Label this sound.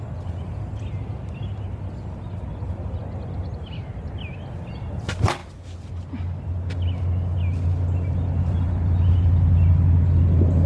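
softball bat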